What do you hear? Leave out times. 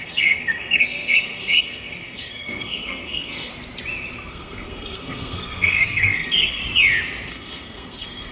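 Small birds chirping.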